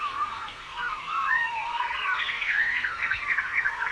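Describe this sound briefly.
Many birds chirping and trilling at once in a dense, overlapping chorus of short calls and quick pitch sweeps, with no break.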